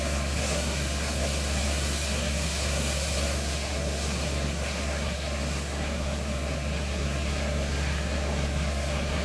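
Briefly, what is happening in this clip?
A motor or engine running steadily at constant speed: a loud, unchanging low hum.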